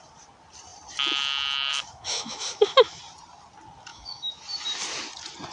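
Metal detector signalling a target: a steady buzzing tone lasting under a second, about a second in, followed about a second later by a brief warbling tone that glides up and down.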